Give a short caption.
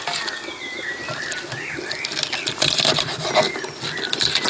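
Kitchen knife chopping pitahaya (dragon fruit) flower pieces against a wooden cutting board, in short runs of quick cuts with pauses between.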